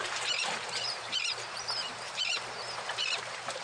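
Short high calls, repeated roughly once a second with small chirps between them, over a steady low hum and hiss; the sound fades out near the end.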